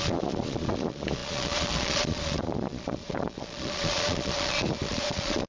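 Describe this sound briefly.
Strong gusty wind buffeting the microphone, with leaves rustling in the trees.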